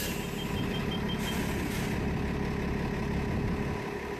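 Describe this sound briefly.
New Flyer Xcelsior XN40 city bus's CNG engine running and idling.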